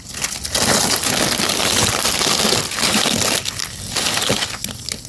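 Dry fallen leaves crackling and rustling as a hand pushes through the leaf litter to pick a mushroom. The crackling is busiest a second or two in and dies down to a few faint crackles after about three and a half seconds.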